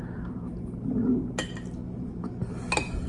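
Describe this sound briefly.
Metal spoon clinking against a glass serving bowl while food is scooped out: a series of sharp, irregular clinks.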